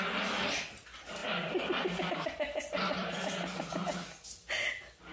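Pomeranian puppy vocalising in play: a low steady grumble, then a fast run of short, sharp notes about one and a half seconds in, then the grumble again before it fades near the end.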